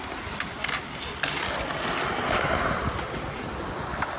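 Skateboard wheels rolling on smooth concrete with a low rumble, and scattered sharp clacks of boards hitting the ground.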